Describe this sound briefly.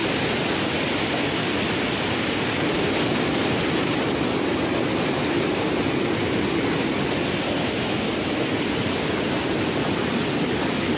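Waterfall rushing: a steady wash of falling water.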